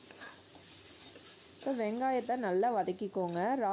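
Onions frying in oil in a pressure cooker, a soft sizzle with a steel ladle stirring through it. A voice comes in over it about two seconds in.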